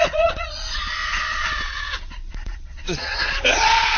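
A man laughing hysterically. A quick run of 'ha-ha' bursts opens it, then a long breathy, high squeal of laughter is held for over a second. Another loud breathy outburst of laughter comes near the end.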